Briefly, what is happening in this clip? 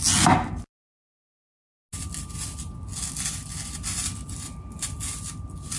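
Kitchen handling sounds: items knocked down on a counter and packaging rustling.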